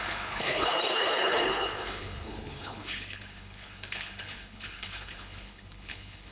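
Steel tubes of a rehabilitation exercise frame clanking against each other as the frame is handled and fitted together. A loud metallic clang about half a second in rings for a second or so, followed by lighter clicks and taps of metal on metal.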